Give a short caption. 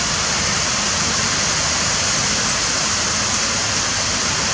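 Steady rushing outdoor background noise.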